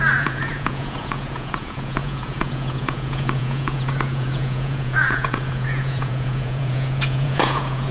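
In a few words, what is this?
tennis ball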